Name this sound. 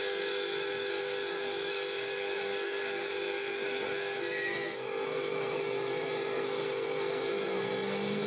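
metal lathe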